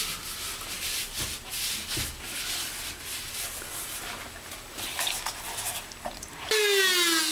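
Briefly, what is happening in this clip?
Paint-stripping heat gun running with a steady whine.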